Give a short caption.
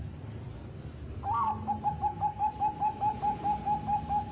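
Zebra dove (a Bangkok-bred perkutut) cooing.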